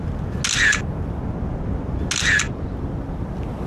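Smartphone camera shutter sound, going off twice about a second and a half apart as selfie photos are taken.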